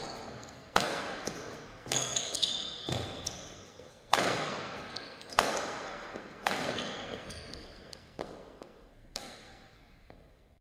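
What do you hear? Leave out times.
Badminton rally.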